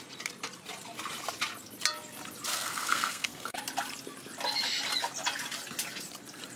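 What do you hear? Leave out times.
Water splashing and sloshing in a metal basin as food is washed by hand, with scattered clinks and knocks of bowls and pots against the metal. Louder splashes come in several surges.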